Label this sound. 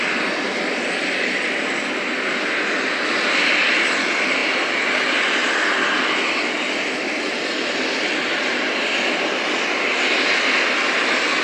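steam locomotive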